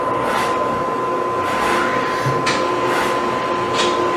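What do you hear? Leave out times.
Projet 660 full-colour powder 3D printer running.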